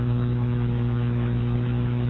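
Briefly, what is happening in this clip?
Steady low electrical mains hum with faint hiss, unchanging throughout: electrical interference picked up in the microphone's audio chain.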